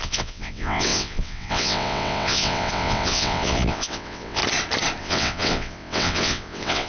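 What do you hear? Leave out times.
Pneumatic coil roofing nailer firing nails through asphalt shingles, many sharp shots in irregular runs.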